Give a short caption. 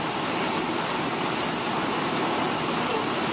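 Fire apparatus diesel engines running steadily at the scene, a constant even rumble and hiss.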